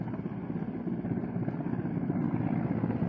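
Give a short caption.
Mi-17 transport helicopter flying low.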